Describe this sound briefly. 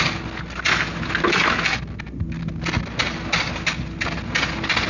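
Damaged 16mm magnetic film soundtrack.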